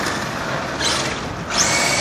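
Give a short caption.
Traxxas XO-1 radio-controlled car's brushless electric motor whining in three short bursts of acceleration.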